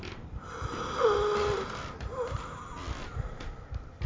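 A person's voice making low drawn-out breathing sounds, one held for under a second about a second in and a shorter one after it.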